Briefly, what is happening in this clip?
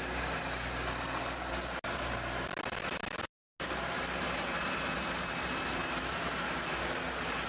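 Volvo crawler excavator's diesel engine running steadily under working load as the machine handles tree stumps and brush.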